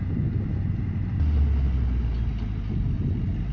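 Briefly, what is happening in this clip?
CLAAS combine harvester working in a paddy field.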